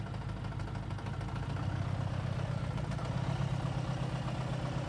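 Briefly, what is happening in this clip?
Saab 9-3's four-cylinder turbocharged Ecopower engine idling steadily, the engine of a video about an unspecified engine problem.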